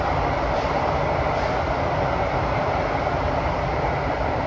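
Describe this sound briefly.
Kawasaki–CRRC Sifang CT251 metro train running at speed through an underground tunnel, heard inside the passenger car.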